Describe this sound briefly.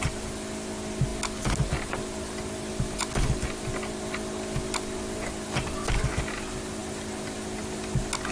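Computer keyboard keystrokes and mouse clicks while editing text: sharp clicks, spaced out and irregular.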